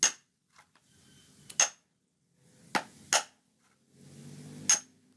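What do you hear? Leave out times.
Hammer tapping a metal chisel set into the opening of a husked coconut, chipping out the white flesh.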